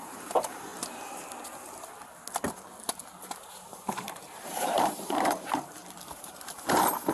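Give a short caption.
Plastic bags and loose items being rummaged through by hand during a car search.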